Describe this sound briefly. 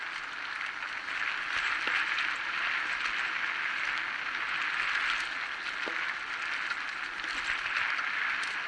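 Electric bike rolling over a dirt forest trail.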